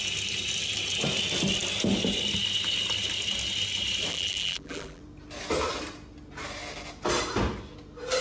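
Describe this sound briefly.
Kitchen tap running into a stainless-steel sink.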